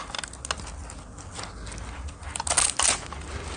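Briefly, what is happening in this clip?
Handling noise as a laptop charger's cable and power adapter are untangled near loose plastic packaging: rustling and crinkling in several short bursts, with quiet stretches between.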